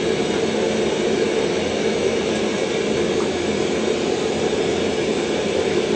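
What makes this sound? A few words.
hammer and anvil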